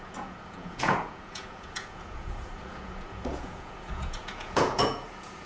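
Hands handling a steel wire hanging cable and its one-way gripper clip: scattered small clicks and rubbing, with two louder knocks, one about half a second in and one near the end.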